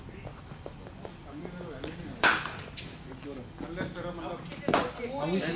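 A sharp crack about two seconds in, typical of a cricket bat striking a hard ball, ringing on in a large echoing hall, then a second, quieter knock about four and a half seconds in.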